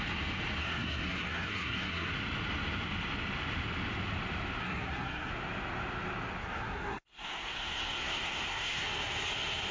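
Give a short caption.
Boeing 737-800's CFM56 turbofan engines during the landing rollout on a wet, spray-covered runway.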